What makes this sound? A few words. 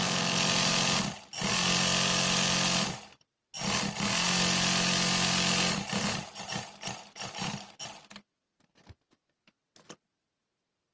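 sewing machine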